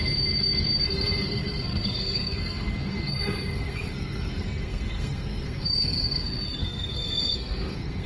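Indian Railways freight train of covered boxcars rolling past close by: a steady low rumble of wheels on rail with intermittent high-pitched wheel squeals, the loudest about five and a half seconds in.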